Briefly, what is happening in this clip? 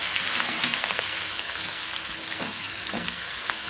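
Sliced beef sizzling as it is tipped into a hot wok of fried shallots and garlic.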